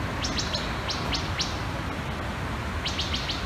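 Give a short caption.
Songbirds chirping in woodland.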